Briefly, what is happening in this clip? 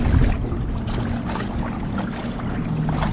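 Small boat motor running at a steady hum while the boat moves through choppy water, with water splashing against the hull now and then.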